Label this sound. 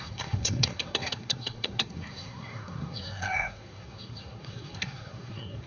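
cat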